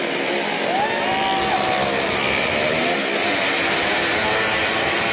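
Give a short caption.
Motorcycle engine running hard as the bike rides around the vertical wall of a well-of-death arena.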